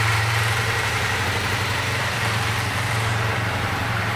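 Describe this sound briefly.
A 2009 Kawasaki Ninja 500R's parallel-twin engine idling steadily.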